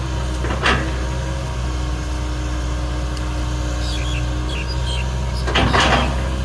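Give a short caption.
Komatsu PC200 tracked excavator's diesel engine running steadily under load while it digs, with a scattering of short sharp knocks and creaks, about seven in all, as the bucket works against a termite mound of packed earth at the base of a tree.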